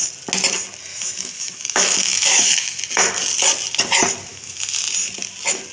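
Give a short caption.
Spatula stirring a dry cabbage, onion and soya-chunk filling around a wok, with irregular scraping strokes and clicks against the pan.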